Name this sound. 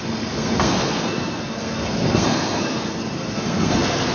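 forging press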